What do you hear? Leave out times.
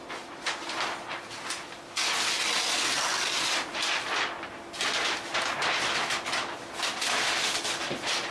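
A pen drawing on a board.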